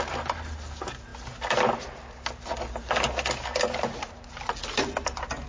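Gloved hands handling wiring and a plastic inline fuse holder: irregular clicks, taps and rustling of wire and loom, over a steady low hum.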